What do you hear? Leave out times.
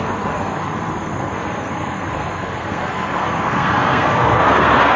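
Vehicles passing by outdoors: three swells of rushing noise that rise and fade.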